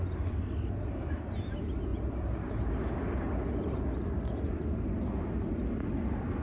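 Steady distant jet rumble of a Boeing 737 airliner flying over on approach with its landing gear down, swelling slightly about two and a half seconds in. Small birds chirp faintly now and then.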